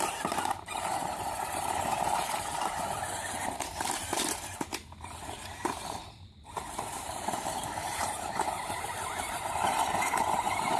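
Electric motor of a spiky-wheeled remote-control toy whirring as it drives over dry dirt and leaves, with a few light clicks; the whir cuts out briefly twice around the middle.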